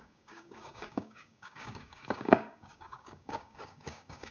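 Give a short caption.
Small wooden chess pieces being handled close to the microphone: many quick clicks and knocks of wood against wood and soft taps on a felt-lined wooden box.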